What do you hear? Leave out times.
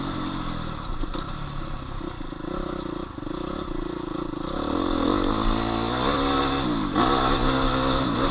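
A 2016 Suzuki RM-Z250 motocross bike's single-cylinder four-stroke engine, heard from the rider's position, revving up and easing off again and again on a wooded dirt trail.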